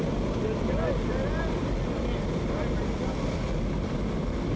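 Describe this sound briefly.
Propeller engine of a small jump plane in flight and wind rushing through its open door, a loud, steady noise.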